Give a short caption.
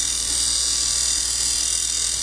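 Repaired 2006 Subaru Outback rear wiper motor running with its gearbox open, the motor whirring steadily and its gears meshing as they swing the wiper drive back and forth.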